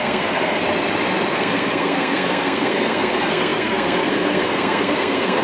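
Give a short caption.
Trains running past on the track.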